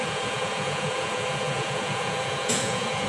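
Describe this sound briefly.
A steady machine hum with several steady tones running under it, broken by three short, sharp clicks.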